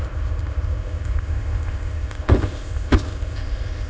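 Two sharp knocks about half a second apart, late on, as a wooden hive frame covered in honey bees is jolted to shake the bees down into a plastic tub, over a steady low rumble.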